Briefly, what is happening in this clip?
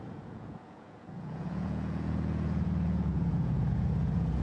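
Air-cooled 36-horsepower VW flat-four engine driving the buggy, its pitch rising and falling again and again as it accelerates and shifts through the gears.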